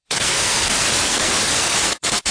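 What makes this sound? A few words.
TV static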